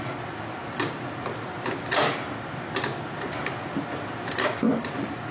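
Irregular sharp clicks and knocks from hands and tools working on a garden tractor's transmission shifter, about eight in all, the loudest a little over one and a half seconds in with a short ring after it.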